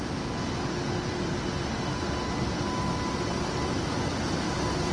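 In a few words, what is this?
freight train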